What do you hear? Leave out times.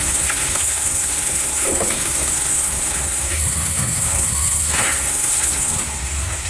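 Scattered light clicks and taps of hand work at the starter motor's wire terminal, over a steady high hiss.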